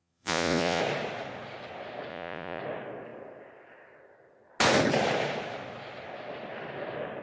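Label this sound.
rifle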